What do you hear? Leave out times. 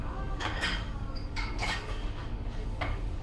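Dishes and cutlery clinking: a string of short sharp clinks spread through.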